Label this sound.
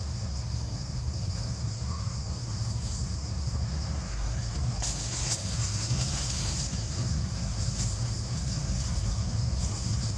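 insects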